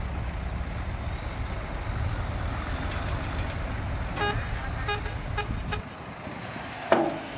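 Diesel dump truck engine running steadily as the truck tips its load. A little past halfway, about five short horn-like beeps sound. The engine rumble then drops away, and a short sharp toot comes near the end.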